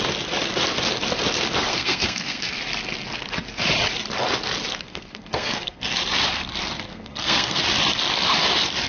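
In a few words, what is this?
packaging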